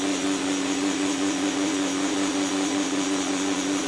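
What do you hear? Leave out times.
Vacuum cleaner running steadily, a rush of air under a constant pitched motor hum.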